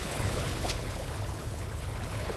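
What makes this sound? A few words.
waves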